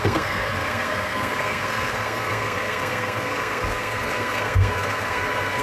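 Electric bilge pump running steadily, a constant hum over rushing water, pumping out water that leaks in around the transom seal. A brief low bump about five seconds in.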